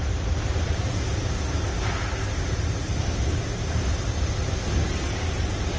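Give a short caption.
Okuma MA-600H-II horizontal machining center running with coolant spraying inside its enclosure: a steady hiss over a low hum.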